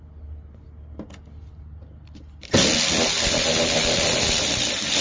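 A cordless power ratchet starts suddenly about two and a half seconds in and runs steadily and loudly with its motor buzzing, spinning a deep 10 mm socket on an extension to back out a headlight mounting nut.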